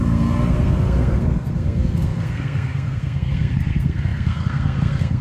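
A vehicle engine running, its steady hum fading out about one and a half seconds in and leaving a low, fluttering rumble.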